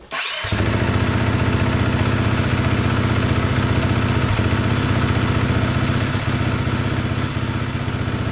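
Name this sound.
motorcycle engine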